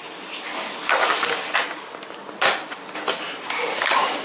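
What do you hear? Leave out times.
Irregular small clicks, taps and scrapes of close handling: a screwdriver tip held against the pins of a receiver board's memory chip to short them, and a USB cable plug being pushed into the board. The clicks come in loose clusters.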